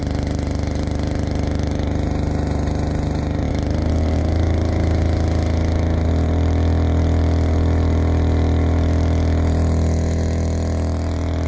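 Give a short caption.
Small boat outboard motor running steadily, heard from aboard an inflatable boat under way.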